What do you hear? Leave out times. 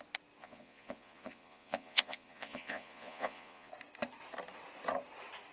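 Backpack and tactical gear being handled.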